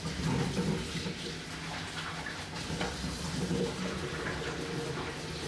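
Kitchen tap running steadily into a sink as fresh sorrel (hibiscus calyces) is rinsed by hand under the stream, with a few small knocks against the sink.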